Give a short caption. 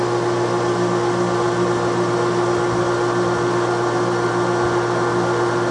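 A machine's steady hum with a strong fixed tone.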